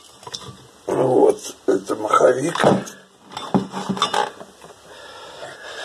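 Indistinct speech in a small room, with a single sharp knock about three seconds in.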